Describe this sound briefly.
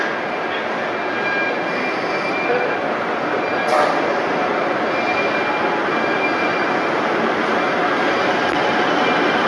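Class 60 diesel locomotive hauling a freight train as it approaches, its rumble growing steadily louder, with a few sharp clicks along the way.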